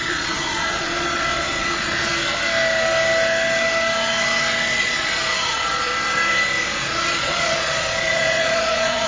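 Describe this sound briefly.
Hydraulically driven automatic knife grinder on a Fendt Tigo 90XR loader wagon, running along the bank of cutting knives and grinding them sharp.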